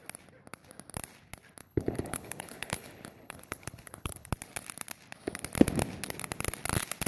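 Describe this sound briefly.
Ground fountain firework spraying sparks.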